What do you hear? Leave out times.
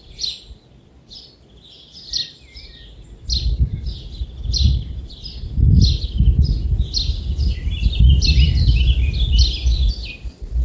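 Dawn chorus of songbirds chirping and singing continuously.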